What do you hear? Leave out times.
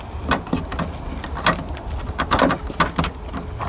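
Irregular light clicks, taps and rustles of a heated side mirror's plastic housing and its wiring pigtail being handled and fed through the mirror mount hole in a car door.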